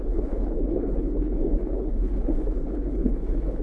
Tatranská Lomnica, Vysoké Tatry, Slovakia - Train in High Tatras (winter)
Narrow gauge electric train in snowy High Tatras (Stadler/ŽOS Vrútky) near road crossing in Tatranská Lomnica.
Slovensko, 21 January